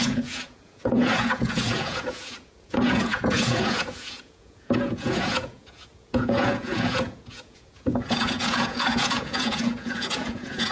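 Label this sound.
hand tool on wood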